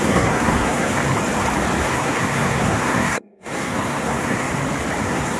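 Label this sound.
waterfall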